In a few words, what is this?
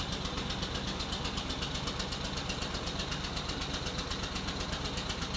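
diesel engine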